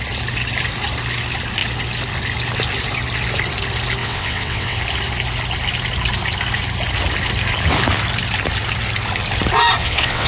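Water trickling steadily, with one short goose honk about nine and a half seconds in.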